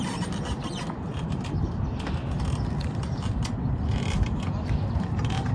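Spinning fishing reel being worked, a run of irregular mechanical clicks, over a steady low rumble.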